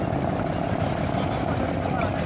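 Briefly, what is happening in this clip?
An engine running steadily, with a constant hum and a low rumble, while people talk indistinctly in the background.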